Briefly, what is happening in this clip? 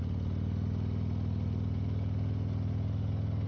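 Touring motorcycle's engine running steadily at cruising speed, heard from the bike with road and wind noise.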